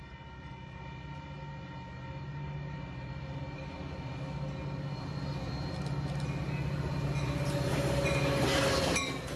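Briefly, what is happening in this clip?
Metra commuter train passing.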